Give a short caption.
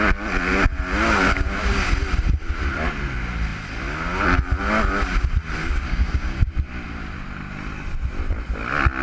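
Motocross bike engine heard from on board, revving up and falling off again and again as the rider works through the gears, with a steady low rumble of wind on the microphone and sharp knocks from the bumps.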